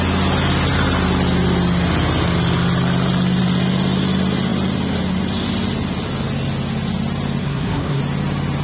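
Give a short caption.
Heavy truck's diesel engine pulling round a tight hairpin bend close by.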